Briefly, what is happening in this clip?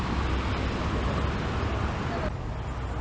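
Steady city street traffic: cars passing through an intersection, engine and tyre noise, with faint voices in the background.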